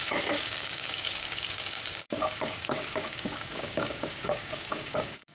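Chopped shallots, garlic and chillies sizzling in hot oil in a non-stick wok. In the second half a spatula stirs them, knocking against the pan in a run of about eight sharp clicks. The sizzle is quieter near the end.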